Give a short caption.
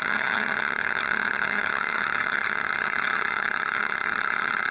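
Maytag Model 72 twin-cylinder two-stroke washing-machine engine running steadily as it drives a homemade motor bicycle along, heard close up from beside the engine.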